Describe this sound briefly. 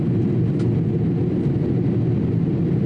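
Steady cabin noise of a Boeing 787-8 airliner in flight: a low, even rush of engines and airflow heard from a window seat.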